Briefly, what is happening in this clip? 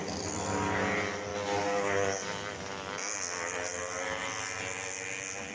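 Diesel engine of a loaded cargo truck passing close by, loud, its pitch rising and falling.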